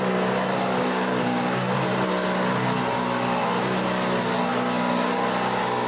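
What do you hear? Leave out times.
Scattered clicks and knocks as the plug goes in and the switch is handled.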